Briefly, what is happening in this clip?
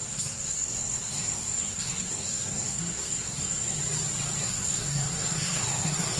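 Steady high-pitched insect drone.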